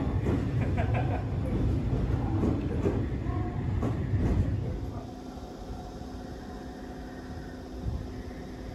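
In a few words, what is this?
train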